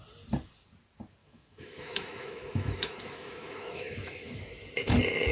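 Steam iron pressing a freshly folded fabric bias strip: a soft steady hiss sets in about one and a half seconds in, with one sharp knock of the iron near the end.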